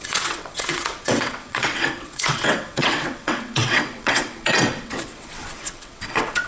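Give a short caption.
Wood stove being cleaned: irregular metallic clinks, knocks and scrapes of tools and stove parts.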